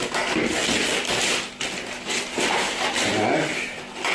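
Rustling of packaging with light taps and knocks as new van mirrors are handled and unwrapped from a parts box.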